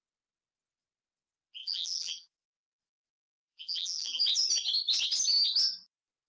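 Wild European goldfinch singing in rapid, high twittering phrases: a short burst about two seconds in, then a longer run of about two seconds.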